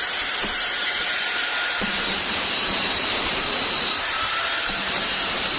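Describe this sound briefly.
Angle grinder with a thin cut-off disc cutting through a steel square tube.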